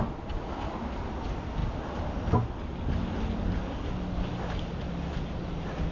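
Steady rumbling wind and movement noise on a runner's body-worn microphone, with two sharp knocks about two seconds apart and a low steady hum from about three seconds in to near the end.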